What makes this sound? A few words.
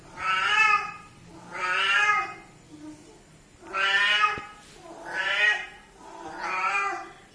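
cat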